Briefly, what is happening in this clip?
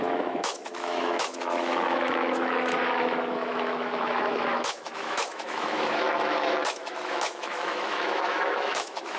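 A shot-timer beep.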